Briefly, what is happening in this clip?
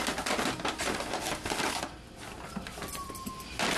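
Brown paper bag crinkling and rustling in irregular crackles as the animals push and paw into it.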